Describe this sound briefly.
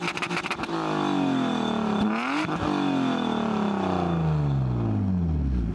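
BMW E36 engine being revved hard through its exhaust.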